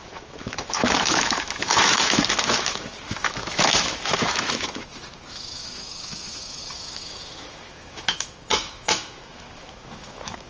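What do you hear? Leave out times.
Boots crunching over old snow and dry forest litter.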